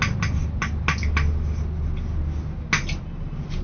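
Chalk tapping and scratching on a chalkboard as letters are written: a quick run of short, sharp taps in the first second and a half, then a single tap about three seconds in.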